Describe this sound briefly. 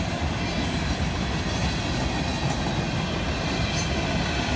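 Freight cars of a long train rolling past at a grade crossing, with steady wheel and rail noise and sharp clicks as the wheels cross rail joints.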